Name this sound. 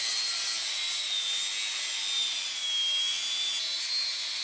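power tool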